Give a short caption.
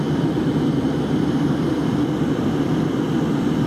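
Steady cabin drone of a Fokker 70 in flight: its rear-mounted Rolls-Royce Tay turbofans and the rush of air, heard from a window seat right beside the engine. A low hum runs unchanged throughout.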